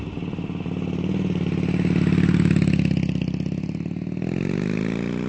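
Motorcycle engine running with a quick, even pulsing beat after a short knock at the start, growing louder toward the middle, then rising in pitch near the end as it is revved.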